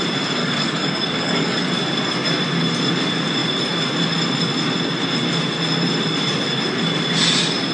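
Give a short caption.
Line-shaft belt drive running: the overhead shaft, pulleys and flat belts turning the old workshop machines, a steady mechanical rumble with two steady high-pitched squealing tones.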